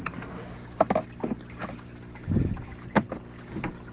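Plastic lid of a Craftsman 30-gallon storage tote being unlatched and lifted off, a series of clicks and knocks with a heavier thud about two and a half seconds in. A steady low hum runs underneath.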